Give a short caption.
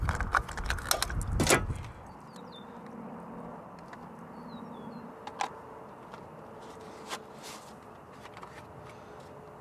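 A car's plastic fuel filler cap being screwed onto the filler neck.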